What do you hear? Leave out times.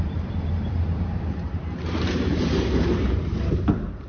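A balcony sliding door clicks and rolls open.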